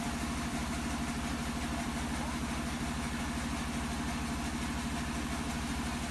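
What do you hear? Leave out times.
Band sawmill running steadily while its blade cuts lengthwise through a hard teak slab, a constant machine hum under the hiss of the cut.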